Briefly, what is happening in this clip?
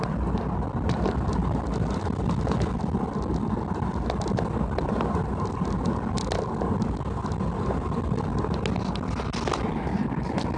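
Car driving along a road, with a steady rumble of engine and tyres heard from inside the cabin.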